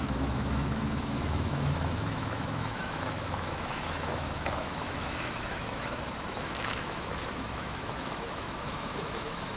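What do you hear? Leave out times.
Scania K400 coach's diesel engine running as the bus pulls away and drives past.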